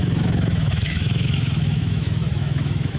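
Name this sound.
engine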